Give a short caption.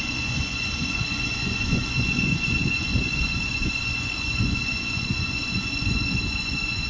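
Thameslink Class 700 electric train running along the platform, a steady high whine over the rumble of its wheels on the rails.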